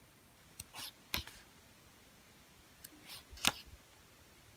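Photo book pages being turned by hand: short paper rustles and flicks in two small clusters, about a second in and about three and a half seconds in, the second the loudest, against near silence.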